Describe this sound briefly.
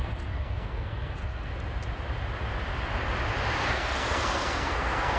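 Boeing 747-400 freighter's four jet engines at takeoff thrust: a loud, steady deep rumble with a rushing hiss over it.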